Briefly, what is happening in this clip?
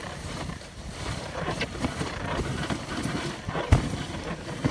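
Dog sled running over a packed snow trail behind its team: a steady scraping hiss of the runners on snow with wind buffeting the microphone, broken by a few sharp knocks.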